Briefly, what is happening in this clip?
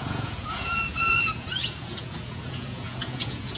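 Baby macaque crying with thin, high-pitched coo calls.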